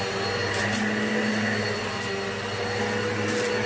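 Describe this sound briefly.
Eureka PowerSpeed upright vacuum running on carpet.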